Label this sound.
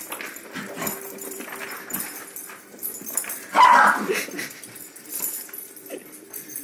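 dog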